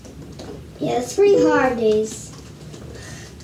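A child's voice: one short utterance in the middle, its pitch falling at the end, with quiet room sound either side.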